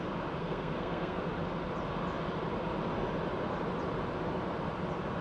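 Jet noise from the four GEnx-2B turbofans of a UPS Boeing 747-8 freighter during its takeoff: a steady, even rush of noise that holds at one level.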